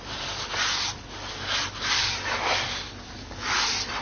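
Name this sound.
hand rubbing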